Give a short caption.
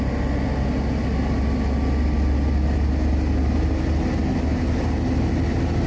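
Volvo B7TL double-decker bus heard from inside while on the move: diesel engine, gearbox whine and a loud cooling fan.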